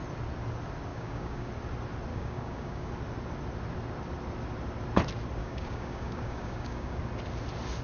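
Steady low background rumble with a faint steady hum, broken by one sharp click a little past halfway.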